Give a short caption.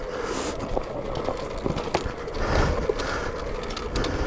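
Alta Redshift MXR electric dirt bike ridden over a tight, rocky trail: a steady rush of riding noise broken by many knocks and clatters from the tyres and chassis striking rocks, louder in surges a few times.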